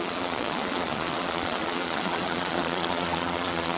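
Shallow rocky creek running over riffles, a steady even rush of water. A faint low steady hum lies underneath.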